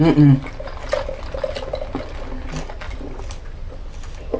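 A short hummed 'mm' at the start, then a person sipping soda from a paper cup: faint sips, small liquid sounds and mouth clicks.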